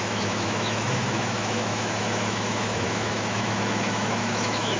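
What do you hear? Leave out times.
Concrete mixer truck's diesel engine running steadily, with a heavy stream of water gushing out of the drum's discharge chute and splashing onto the pavement.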